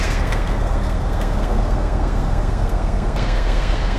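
Steady outdoor background noise: a low rumble and hiss with no distinct events. The higher part brightens slightly near the end.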